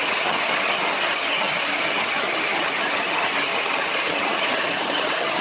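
Aluminium cap knurling machine running steadily, a continuous mechanical clatter with a faint high tick repeating about twice a second.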